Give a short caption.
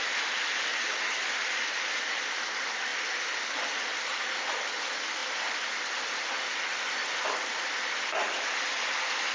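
Chopped vegetables frying in a large aluminium pot, a steady sizzle throughout.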